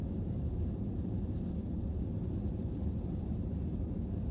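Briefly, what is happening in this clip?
Steady low rumble inside an Airbus A321's cabin as the jet taxis on the ground, with a faint steady hum running through it.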